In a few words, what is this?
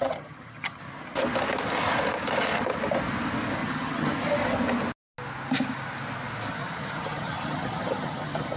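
plastic bottle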